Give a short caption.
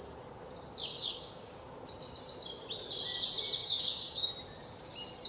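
Birds chirping and trilling, high and rapid, in spells with short lulls, over a faint background hiss.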